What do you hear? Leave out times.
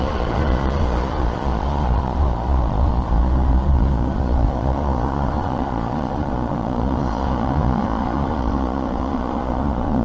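Jet airliner's engines slowly starting up, heard from afar as a steady rumble.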